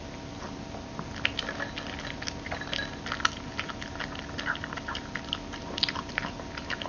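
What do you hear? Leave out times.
Long-coat Chihuahua eating dry kibble from a raised bowl: irregular small crunches and crisp clicks of chewing, with kibble rattling against the bowl.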